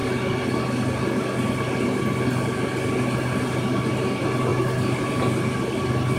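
Aquarium filter pump running in a turtle tank, with a steady hum under an even rush of moving water.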